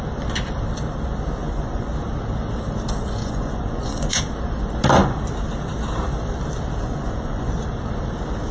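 Two short clicks or knocks from handling craft supplies on a work table, about a second apart, the second louder and heavier, over a steady low background hum.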